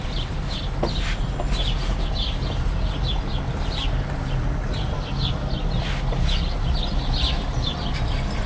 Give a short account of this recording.
*Best listening experience on headphones. Engaging sound events within a clear acoustic space of the forecourt of the main station of Weimar. Radiogenic voices, movements, birds and people. Major city arrivals and transits take place here. Stereo field is vivid and easily distinguishable. Recording and monitoring gear: Zoom F4 Field Recorder, LOM MikroUsi Pro, Beyerdynamic DT 770 PRO/ DT 1990 PRO.